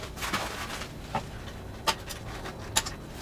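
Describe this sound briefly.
Irregular clicks, taps and short scrapes as the crossover and binding-post plate is worked loose and pulled out of the back of a wooden speaker cabinet, with about a dozen knocks spread unevenly through the handling.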